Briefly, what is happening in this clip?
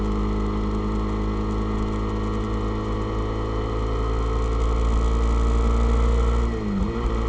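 Motorcycle engine pulling up through the gears.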